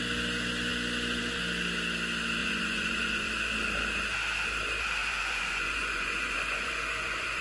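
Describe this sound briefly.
Table saw running steadily at full speed with no cut being made: a steady whirring hiss from the spinning blade over a low motor hum.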